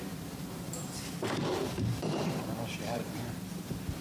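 A few short scraping and knocking noises about one and a half to two and a half seconds in, over a steady low room hum, with faint murmured voices.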